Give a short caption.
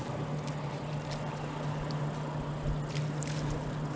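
Electric trolling motor running with a steady low hum.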